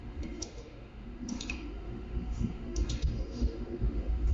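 Keystrokes on a computer keyboard and mouse clicks, irregular and scattered, with a few dull thuds.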